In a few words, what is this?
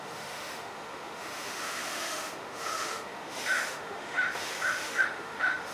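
crow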